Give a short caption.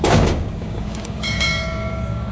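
Pickup truck engine running steadily at low speed while hitched to a grain weigh wagon.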